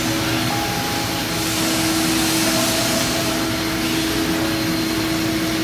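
Steady hum of aquarium pumps and filtration along a store's rows of fish tanks: a constant low tone under an even hiss.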